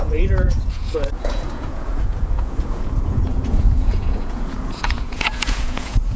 Sound effects > Objects / House appliances
Junkyard Foley and FX Percs (Metal, Clanks, Scrapes, Bangs, Scrap, and Machines) 149
Ambience, Atmosphere, Clank, Dump, dumpster, Environment, Foley, FX, garbage, Junk, Junkyard, Machine, Metallic, Perc, Percussion, rubbish, Smash, trash, tube, waste